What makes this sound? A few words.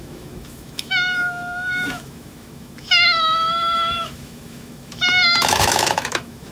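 cat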